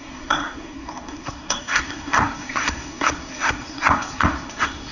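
A knife chopping on a cutting board: a run of sharp knocks, about two to three a second, over a faint steady hum.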